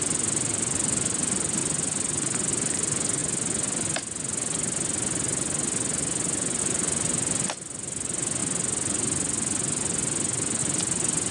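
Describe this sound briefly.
Hatchet chopping limbs off a branch.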